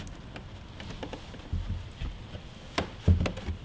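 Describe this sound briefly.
Scattered knocks and creaks, about a dozen at uneven spacing.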